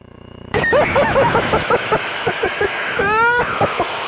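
A man laughing delightedly over an aircraft headset intercom, in a run of short repeated bursts. The voice-activated mic opens sharply about three-quarters of a second in, bringing cockpit noise with it; before that the channel is nearly silent.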